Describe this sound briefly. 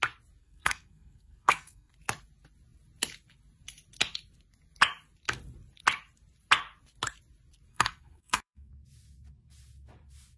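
Small zip-top plastic bags filled with liquid slime being squeezed until they burst, one after another.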